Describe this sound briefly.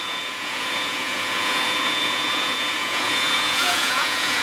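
Vacuum cleaner running steadily, a rushing hiss with a high whine over it.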